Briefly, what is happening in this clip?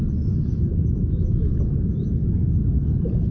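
Outdoor ambience: a steady low rumble, like wind on the microphone, under faint, scattered bird calls.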